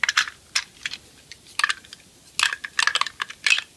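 Lego Duplo plastic bricks and wagon being handled and fitted together: an irregular run of sharp plastic clicks and clacks.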